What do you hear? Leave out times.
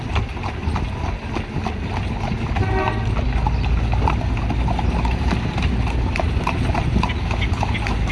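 A carriage horse's hooves clip-clopping steadily on a wet paved street as it pulls a horse-drawn carriage, a rapid run of sharp hoof strikes over a low rumble.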